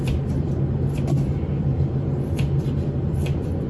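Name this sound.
scissors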